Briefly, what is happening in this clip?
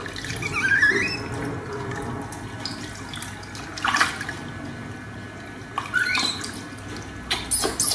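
Water splashing and dripping into a plastic tub as a baby monkey is rinsed by hand, with scattered sudden splashes. A few short, high, rising squeaks from the baby monkey come through now and then.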